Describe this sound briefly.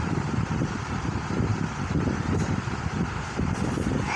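Young child crying.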